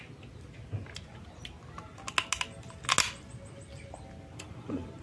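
Cooked crab shell being cracked and picked apart by hand: a run of sharp clicks and cracks, loudest a little past halfway.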